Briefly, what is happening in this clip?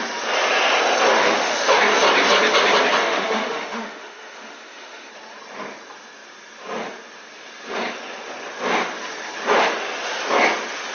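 BR Standard Class 4MT 75078, a two-cylinder 4-6-0 steam locomotive, starting a train from a stand.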